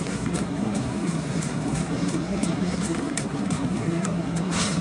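Miniature Pinscher licking ice cream: wet tongue smacks and small clicks over a steady low hum, with a short breathy noise about four and a half seconds in.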